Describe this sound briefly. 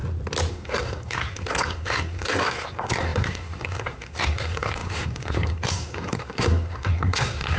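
Hands squishing and kneading a large lump of foam-bead slime, giving dense, irregular crackling and popping clicks.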